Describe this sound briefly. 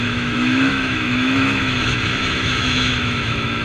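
KTM 450 motocross bike's single-cylinder four-stroke engine picked up by a helmet-mounted camera, its pitch rising and falling again and again as the throttle is worked on loose sand.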